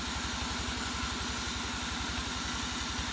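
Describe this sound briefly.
Engine-driven sawmill band saw running steadily, with an even engine pulse and a steady whine above it.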